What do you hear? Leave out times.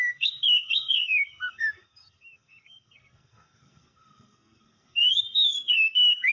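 Oriental magpie-robin singing.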